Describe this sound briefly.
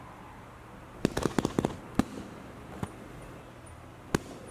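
Scattered sharp pops and cracks.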